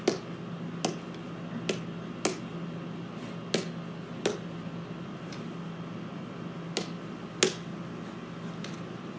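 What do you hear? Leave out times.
A wiffle ball being tapped up repeatedly off a paddle.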